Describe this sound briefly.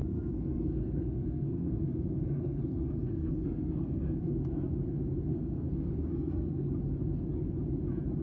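Steady low cabin drone of a Boeing 737-800 on approach, the engine and airflow noise heard from inside the cabin at a window seat behind the wing.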